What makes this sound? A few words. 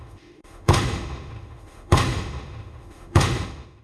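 basketball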